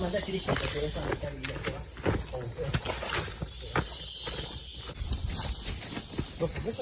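Footsteps crunching through dry leaf litter, with a steady high chirring of insects that grows louder about five seconds in. A person's voice is heard briefly at the start.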